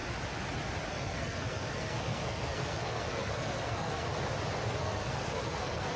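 Steady rushing of a creek flowing over rocks and small cascades.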